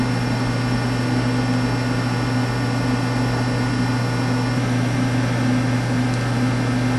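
Steady low electrical hum under an even hiss, with nothing else happening.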